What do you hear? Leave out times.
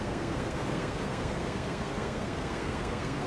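Waterfall: a loud, steady rush of falling water.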